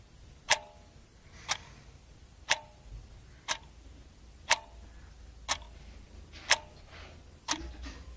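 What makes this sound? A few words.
clock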